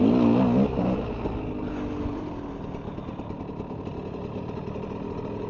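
KTM 200 two-stroke dirt bike engine revving briefly about half a second in, then settling to a steady idle.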